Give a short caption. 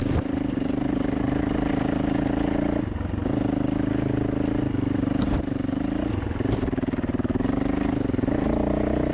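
Single-cylinder dirt bike engine running along a trail, its pitch rising and falling with the throttle, with a few sharp knocks along the way.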